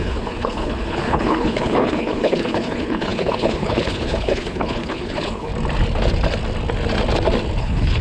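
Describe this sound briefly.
Mountain bike riding down a rocky trail: tyres crunching over rock and gravel, the bike rattling with frequent sharp knocks, under steady wind rumble on the camera microphone.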